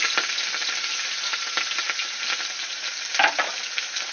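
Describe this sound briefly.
Food sizzling as it fries in hot oil in a cooking pan: a steady, dense hiss that abruptly gets louder and softer several times.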